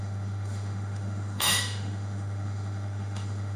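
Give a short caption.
A few sharp clinks of utensils on a plate.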